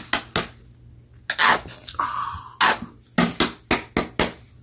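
A run of short, sharp knocks and clicks from a plastic squeeze bottle of sauce being shaken and squeezed over pizza, with a brief hissy sputter a little after two seconds in; near the end the clicks come thicker as the camera is handled up close.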